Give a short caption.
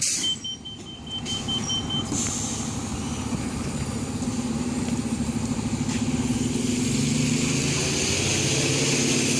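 Level crossing warning bells ringing in a fast, steady rhythm as a C-Train light rail train approaches and rumbles over the crossing. After a cut, a city bus's engine is running amid traffic.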